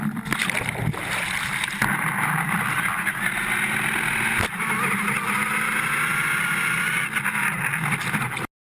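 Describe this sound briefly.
Radio-controlled car's motor whining, its pitch rising and falling with the throttle, as it drives across wet sand and through shallow lake water, with water churning and splashing.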